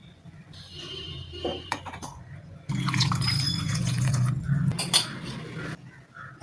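Water poured in a steady stream into a steel mixer-grinder jar of grated coconut, running about three seconds and stopping abruptly, after a few faint clicks.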